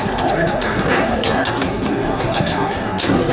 Biet Yisrael, Jerusalem - Children studying in Cheder
A small alley. Sound from window of children studying in Cheder and while glazier is crumbing a broken window above. Uploaded by Josef Sprinzak.
March 2015